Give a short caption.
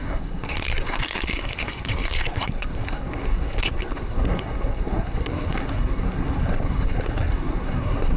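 Wind buffeting the microphone of an 808 keychain camera mounted on a moving vehicle, a steady low rumble.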